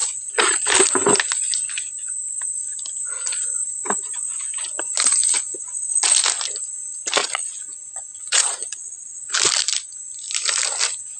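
Footsteps crunching and snapping on dry leaf litter and twigs, an irregular crunch every second or two, over a steady high-pitched whine.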